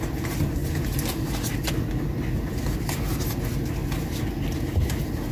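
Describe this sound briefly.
Cardboard trading cards being flipped through and handled by hand: soft flicks and rubs of card stock, with a few sharper clicks, over a steady low hum.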